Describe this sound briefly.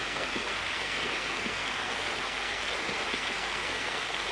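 Steady splashing and churning of water in a shallow tank packed with hybrid magur catfish, the fish thrashing at the surface as feed is scattered, with water pouring in from inlet pipes.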